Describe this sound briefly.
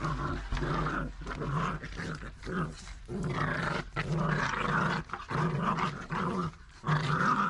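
Staffordshire Bull Terrier puppies and their mother growling in play while tugging on a rope toy.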